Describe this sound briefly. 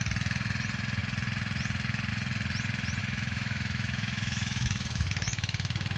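Small engine running at a steady speed throughout, its fast, even firing pulse unchanged.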